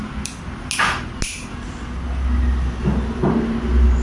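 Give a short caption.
A person snapping their fingers.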